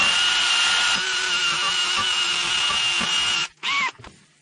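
Cordless brushless drill spinning a wire brush against a rusty brake hub, scouring off the rust: a steady high motor whine over a harsh scraping hiss. It stops abruptly about three-quarters through, followed by a short burst that falls in pitch.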